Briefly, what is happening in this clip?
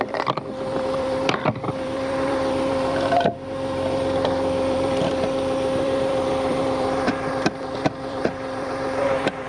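Wooden cribbing blocks knocking together several times as they are set under a car's wheel, over the steady hum of the tow truck running.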